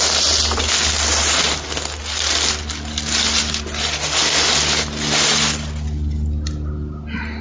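Footsteps crunching and crackling through dry fallen leaves, then rustling and shuffling as a person sits down on a log; the crackling stops about five and a half seconds in.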